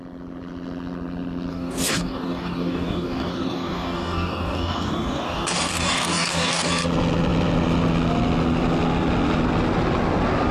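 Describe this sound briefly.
DJI Phantom quadcopter drone starting up.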